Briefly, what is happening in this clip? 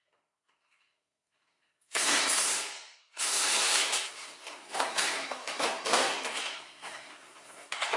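Irregular clattering, knocking and rattling of car parts and tools as the front end of a BMW E46 is taken apart by hand to reach the hood latches.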